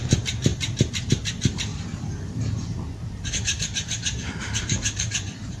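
Motorized flopping fish cat toy flapping, heard as faint rhythmic taps about three a second. The taps stop for about a second and a half midway, then start again.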